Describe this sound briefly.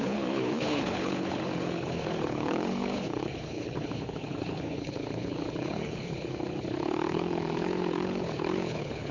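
Race quad's engine heard from on board the machine, revving up and down continuously as the rider accelerates and backs off through the track's corners.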